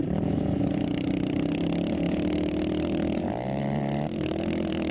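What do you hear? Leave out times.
450-class sport quad engines, a Honda 450 among them, idling close by with a few brief revs.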